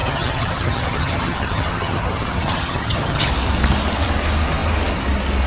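Outdoor city ambience: a steady low rumble of traffic under an even hiss, with a few faint clicks.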